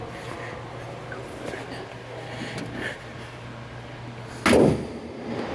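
A steady low hum with one short, loud thump a little before the end.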